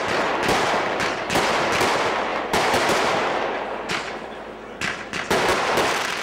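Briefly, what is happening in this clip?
Fireworks going off in rapid succession: a dense run of pops and bangs from launches and bursting effects.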